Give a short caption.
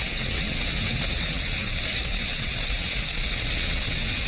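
Steady rushing hiss of a dense stream of bats flying out of a cave: countless wingbeats blurring into one even whoosh, with no single call standing out.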